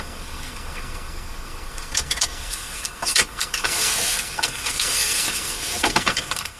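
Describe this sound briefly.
Car sounds from a kei van.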